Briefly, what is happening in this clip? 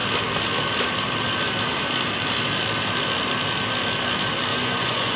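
KitchenAid Heavy Duty stand mixer running steadily at speed, its wire whisk beating egg whites with hot sugar syrup into an Italian meringue for macarons until it stiffens.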